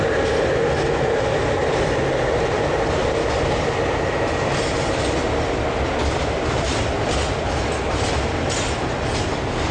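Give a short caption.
Freight train passing, an electric locomotive hauling tank wagons, with a steady rumble that swells as the train draws level.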